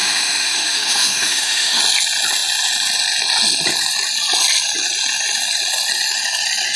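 Water spraying steadily in a thin jet from a hole in a black hose pipe, an even, continuous hiss.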